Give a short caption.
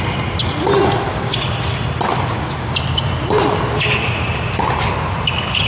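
Tennis ball on a hard court.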